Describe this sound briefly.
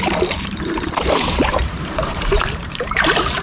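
Intermittent clicking and rattling of a spinning fishing reel being wound and handled, with occasional splashes on the water.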